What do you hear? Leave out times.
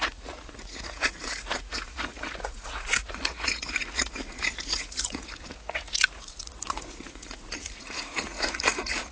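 Chewing and crunching of sweet-spicy sauced fried chicken and rice, a steady run of small crunches and clicks.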